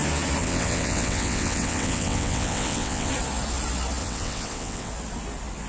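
Road traffic on a wet street: a passing vehicle's engine rumble with tyre hiss on the wet road, swelling about a second in and then fading.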